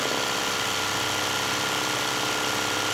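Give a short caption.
Zigzag sewing machine starting up and running fast and steadily, stitching dense satin-stitch embroidery as the hooped fabric is guided by hand.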